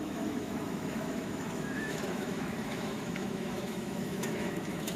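Steady rumble of wind buffeting a phone microphone on a moving bicycle, mixed with road noise, with two light clicks near the end.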